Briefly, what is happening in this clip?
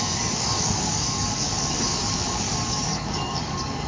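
Self-control plane amusement ride running, with a steady mechanical rumble. Two bursts of loud, high air hiss switch on and off sharply.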